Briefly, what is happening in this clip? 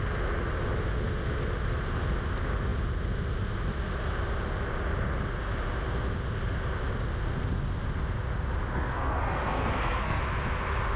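Kugoo G-Booster electric scooter riding at speed, played back at double speed: a steady rush of wind and road noise with the hub motors' whine as a few steady tones.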